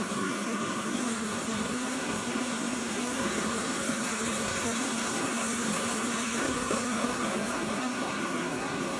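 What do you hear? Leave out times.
Small electric rice-milling machine running: a steady motor hum with the even hiss of milled rice sifting over its vibratory screen.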